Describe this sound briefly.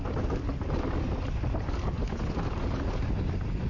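Wind rushing over a camera microphone on a mountain bike riding a dirt trail, a steady heavy rumble with frequent short knocks and rattles from tyres and bike over rough ground.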